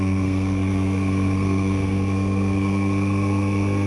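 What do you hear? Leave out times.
Motorcycle engine running at a steady cruising speed, heard from the rider's seat, with an even, unchanging engine note.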